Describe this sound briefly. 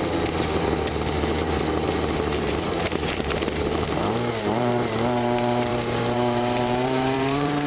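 Small engine of a Super Goquad 46 radio-controlled quad running under way.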